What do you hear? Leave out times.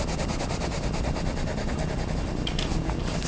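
Graphite lead of a mechanical pencil scratching and rubbing on paper in short shading strokes.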